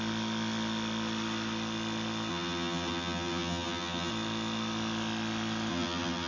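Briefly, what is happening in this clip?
Water-cooled Tuxing high-pressure PCP air compressor running, pumping air up toward 3,000 PSI with a steady, even hum.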